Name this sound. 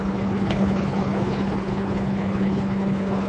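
pouring liquid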